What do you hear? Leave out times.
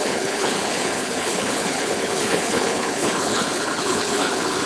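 Industrial hose-building lathe running as it spirals wire and wraps tape onto a hose.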